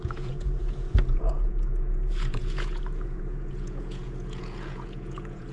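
A hooked fish splashing at the surface beside a boat as it is brought in and netted, with a loud thump about a second in. A steady low hum runs underneath.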